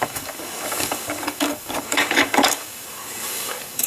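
A few scattered light clicks and taps from a screwdriver and hands working on a robot vacuum's plastic casing, the loudest a little after two and a half seconds.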